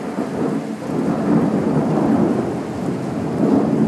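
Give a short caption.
Steady rain hissing.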